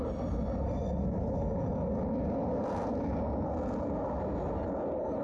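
Jet engine noise from an F-35A fighter's single turbofan engine flying overhead, loud and steady.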